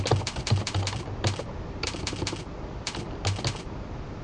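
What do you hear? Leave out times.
Typing on a computer keyboard: quick runs of key clicks in several short bursts.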